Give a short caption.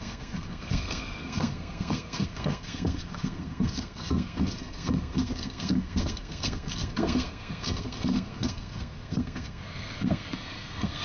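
Hand-work noises on RV water plumbing: irregular clicks, taps and knocks as hands handle the water pump's hoses and fittings in a cramped compartment.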